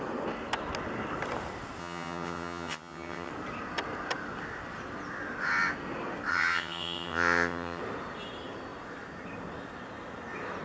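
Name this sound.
crow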